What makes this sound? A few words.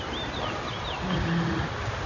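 outdoor ambience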